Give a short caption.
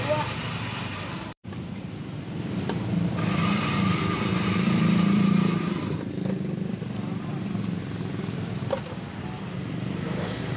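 Street ambience: a continuous rumble of passing road traffic with indistinct voices chattering in the background.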